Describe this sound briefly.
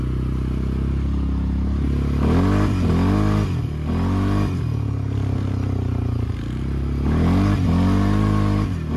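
ATV engine running and revving up and down over and over during the ride, with scattered knocks and rattles.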